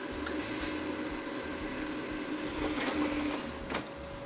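Philips Walita air fryer running with a steady fan hum. Light clicks and scrapes of a spoon stirring okra in the mesh basket sound over it, and a knock about four seconds in as the basket is slid back into the fryer.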